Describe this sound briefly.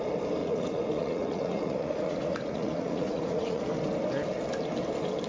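Commercial gas range burner running at full flame with a steady, loud rush under a frying pan, with scattered crackles as eggs fry in the oil.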